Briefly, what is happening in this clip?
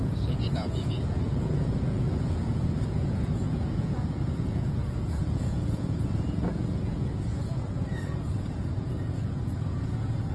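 Steady low rumble of road traffic, with voices in the background.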